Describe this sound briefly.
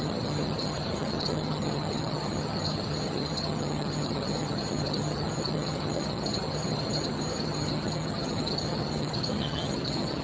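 Tropical forest insects calling.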